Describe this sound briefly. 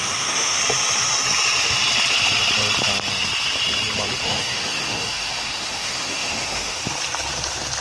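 Jet of water from a homemade 12 V pump driven by a 775 DC motor, splashing onto a pond surface as a steady rushing hiss.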